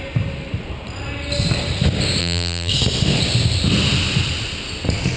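Futsal ball thudding off feet and the wooden court, with players' footsteps on the floor, ringing in a large sports hall.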